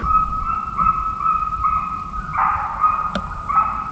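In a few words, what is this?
hound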